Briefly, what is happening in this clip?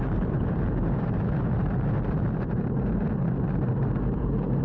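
Longboard wheels rolling over the road surface.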